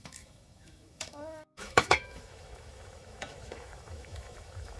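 Porridge boiling in a pot over a wood fire and being stirred with a spatula. About two seconds in there are two sharp knocks of the spatula against the pot, then a steady bubbling hiss with light scraping and small clicks.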